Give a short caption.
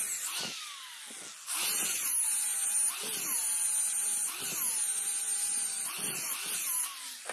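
Angle grinder with a sanding disc beveling the edge of an aluminum bar held in a vise.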